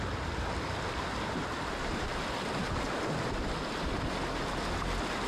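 Whitewater rapids rushing past an inflatable kayak in a steady, unbroken rush of water, with low rumbling buffeting on the camera microphone.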